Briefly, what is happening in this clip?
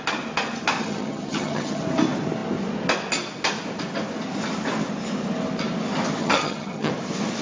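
CMB CM 650 hydraulic breaker on an excavator boom hammering concrete in short bursts of rapid blows, several times over, with excavator engines running steadily underneath.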